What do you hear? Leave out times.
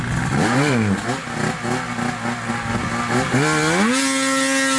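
Snowmobile engine revving.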